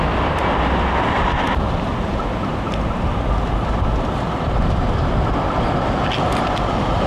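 Outdoor trackside ambience: wind buffeting the microphone over a low, steady background rumble. A brighter hiss cuts off abruptly about two seconds in, and a few faint ticks come near the end.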